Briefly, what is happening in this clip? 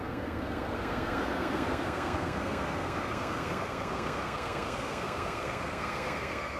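A Tokaido Shinkansen bullet train passing at moderate speed, about 110–160 km/h: a rush of wheel and air noise with a high steady whine.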